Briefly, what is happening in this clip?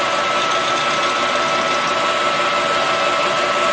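Old Colchester Master metal lathe running steadily with a high whine, spinning a chainsaw cylinder in its chuck.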